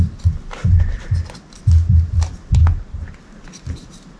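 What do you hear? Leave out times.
Handling noise as a rubber dry glove and its plastic cuff ring are worked into place on a drysuit.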